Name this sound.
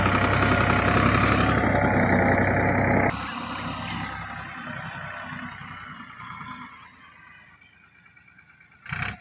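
tractor engine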